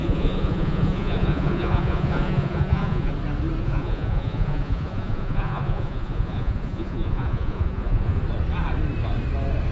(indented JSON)
{
  "title": "集福宮, Hsinchu City - In the square of the temple",
  "date": "2017-09-27 15:03:00",
  "description": "In the square of the temple, traffic sound, bird sound, Binaural recordings, Sony PCM D100+ Soundman OKM II",
  "latitude": "24.78",
  "longitude": "121.02",
  "altitude": "104",
  "timezone": "Asia/Taipei"
}